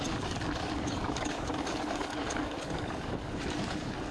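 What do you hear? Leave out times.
Wind buffeting the microphone and tyres rolling over a rough dirt and stone track as a mountain bike descends at speed, with scattered knocks and rattles from the bike over bumps.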